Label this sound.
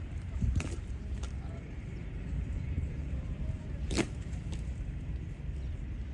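footsteps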